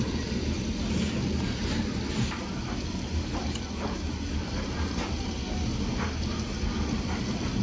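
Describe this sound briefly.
Metal spoon digging and scraping in a clear plastic tub of mashed potatoes, with scattered short clicks and scrapes as it knocks against the tub, over a steady low rumble.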